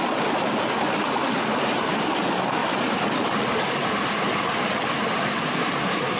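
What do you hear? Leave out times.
A shallow rocky stream flowing steadily.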